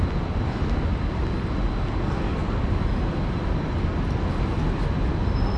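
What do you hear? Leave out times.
City street ambience: a steady hum of road traffic with no distinct events.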